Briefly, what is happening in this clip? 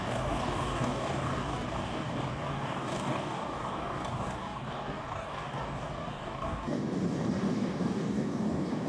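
A Colas Rail Class 37 diesel locomotive running loudly as its train passes, with wheels clattering over the rail joints.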